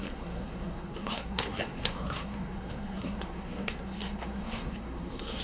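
Close-up eating sounds of a deep-fried Korean hot dog with a crisp crumb coating: bites and chewing with a scattering of short crisp crunches, over a steady low hum.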